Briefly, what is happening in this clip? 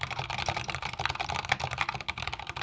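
Fast typing on a custom 60% mechanical keyboard with Kailh Box Brown tactile switches, thick PBT keycaps and a wooden case: a dense, continuous clatter of keystrokes.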